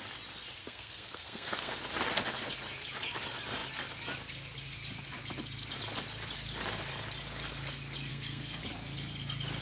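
Woven plastic sack rustling and crinkling as it is pulled out, opened and filled with hands of green bananas, over a low steady hum.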